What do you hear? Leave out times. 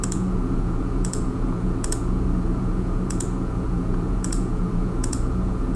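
Computer mouse clicking.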